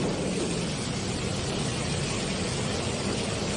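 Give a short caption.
Steady rush of road noise riding through a flooded street: motorcycle and traffic engines with water splashing under the wheels, an even noisy roar with no breaks.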